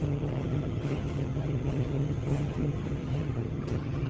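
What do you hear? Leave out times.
Kawasaki R211T subway car running between stations, heard from inside the car: a steady, loud rumble of the wheels on the track.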